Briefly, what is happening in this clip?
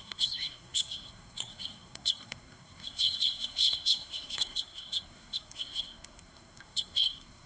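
Small songbirds chirping at a seed feeder.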